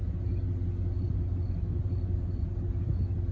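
Steady low rumble of an approaching Amtrak train led by a GE P32-8 diesel locomotive, with a faint steady engine drone over the deep rumble.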